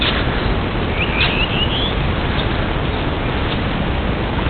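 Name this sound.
bird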